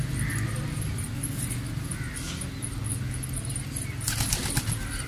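Domestic pigeons moving about and calling softly, with a short cluster of sharp clicks about three-quarters of the way through.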